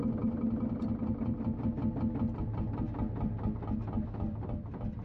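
Vintage tractor engine idling with a rapid, even beat, fading slightly toward the end.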